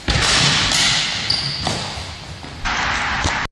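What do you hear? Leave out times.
Badminton rally in a sports hall: racket strikes on the shuttlecock and footsteps with short squeaks of sneakers on the wooden floor, each knock echoing in the hall.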